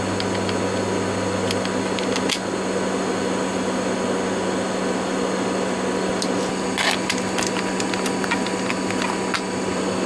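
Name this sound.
cassette player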